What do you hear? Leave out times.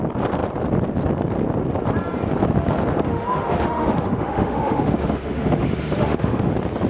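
Wind buffeting the microphone: a continuous gusty rumble that rises and falls.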